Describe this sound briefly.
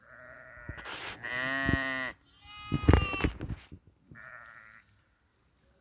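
Sheep in a flock bleating: a string of separate calls, some long and wavering, at different pitches and loudness, with short pauses between them.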